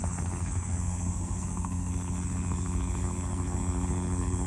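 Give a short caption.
Bell 505 Jet Ranger X helicopter, with its Safran Arrius turboshaft, flying toward the listener.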